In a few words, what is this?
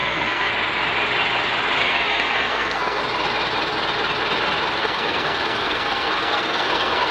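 tractor engine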